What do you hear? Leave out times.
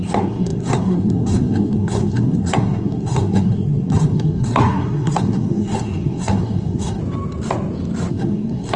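Kitchen knife chopping bitter gourd (ampalaya) on a plastic cutting board.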